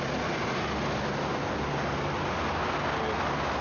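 Steady rumble of road traffic passing close by, a constant wash of engine and tyre noise with no distinct single event.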